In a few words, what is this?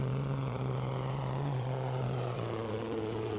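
truck engine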